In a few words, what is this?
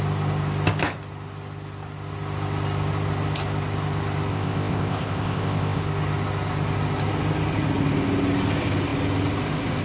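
electrical hum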